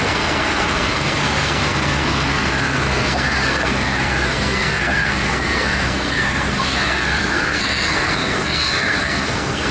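Birds calling over open water: many short, high calls repeat throughout, thickest in the last few seconds. A steady low rumble sits underneath.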